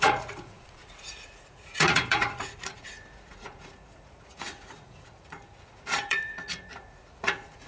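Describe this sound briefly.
Laser-cut aluminium panels and legs of a flat-pack ROAM Grill fire box clinking, rattling and knocking as the legs are slotted into holes in its sides. The knocks come irregularly, some with a short metallic ring.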